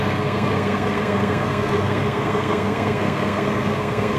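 Binatone countertop blender running with a steady motor hum, churning tomato flesh into a thick paste with no water added.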